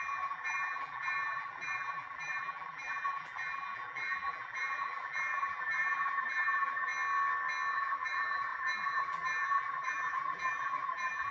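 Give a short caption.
Model steam locomotive running along the layout track: a steady whine with a regular pulsing beat, easing slightly as the train moves off.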